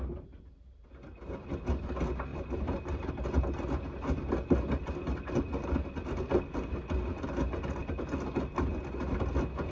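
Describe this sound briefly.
Gorenje WNEI front-loading washing machine in its main wash: the drum motor starts with a rising whine and the drum tumbles soapy laundry through the water with a steady churning rumble.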